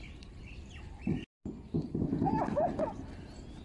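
Animal calls: a short cry a little over a second in, then a louder run of short cries between about two and three seconds in.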